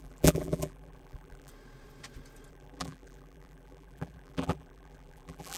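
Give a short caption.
Kitchen sink work with a pot and plastic colander.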